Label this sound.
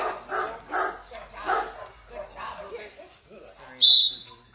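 dog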